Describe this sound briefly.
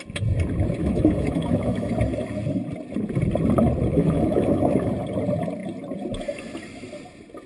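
A scuba diver's exhaled bubbles rushing out of the regulator underwater.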